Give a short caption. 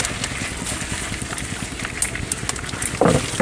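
Scattered clicks and small knocks as a mesh fish trap is handled over the side of a small wooden boat.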